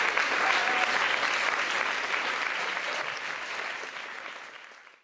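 Audience applauding, the clapping growing gradually quieter and fading out to silence near the end.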